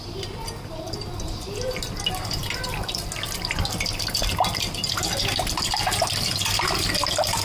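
Water pouring into a stainless-steel kadai, splashing and plinking on the metal. It grows steadily louder and stops abruptly near the end.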